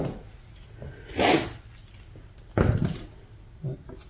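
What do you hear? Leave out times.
Unboxing handling noise: packaging crinkling and rustling.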